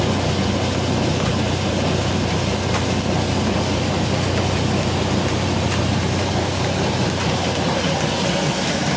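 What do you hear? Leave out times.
Belt-driven commercial masala flour mills running steadily, with a constant low hum under a dense machine noise that does not change.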